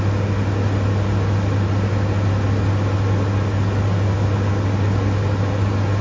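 Steady low hum with an even background hiss, unchanging throughout.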